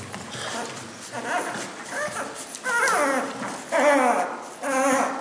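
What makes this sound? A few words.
puppy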